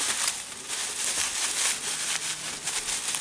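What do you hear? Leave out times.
Dry cottonwood inner-bark fibres rustling and crackling close up as hands rub, twist and tear them into a bird's-nest tinder bundle, with a few sharper snaps.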